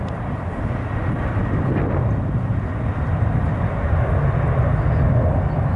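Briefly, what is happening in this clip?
Boeing 747-400's four jet engines at takeoff power.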